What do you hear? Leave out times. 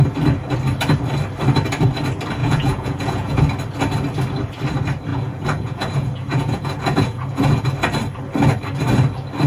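Miele W 426 front-loading washing machine in its wash phase.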